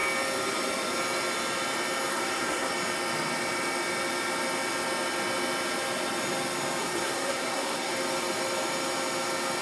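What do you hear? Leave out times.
Milltronics RH-25 rigid-head CNC mill running a program.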